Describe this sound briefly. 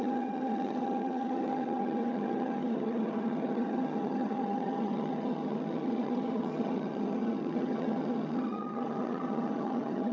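Steady rumbling noise like a moving vehicle's road noise.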